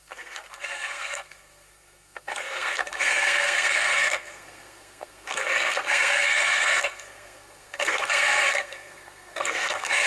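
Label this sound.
telephone bell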